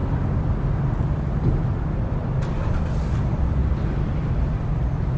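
Steady rumble of road traffic from passing buses, auto-rickshaws and motorbikes.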